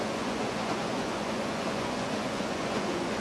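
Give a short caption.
Steady rushing air of a large pedestal fan blowing.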